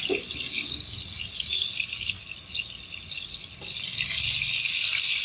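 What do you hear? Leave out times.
Whole climbing perch sizzling in hot oil in a frying pan as they are laid in one by one.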